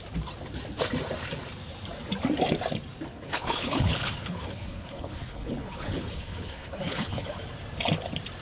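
Water slapping and splashing against the hull of a drifting fishing boat, with a few sharp knocks now and then.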